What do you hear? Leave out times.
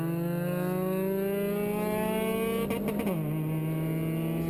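Chevy Cobalt 2.2L four-cylinder engine pulling hard at full throttle.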